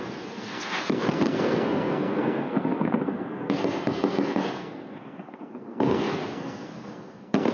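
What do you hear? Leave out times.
A 126-shot fireworks cake firing a rapid, unbroken run of shots and bursts, with sudden louder volleys starting several times.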